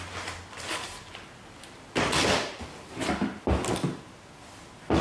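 Stiff clear plastic egg cartons clattering and knocking as they are handled and set into a plastic basket, with the loudest clatter about two seconds in, smaller knocks a second later and another just before the end.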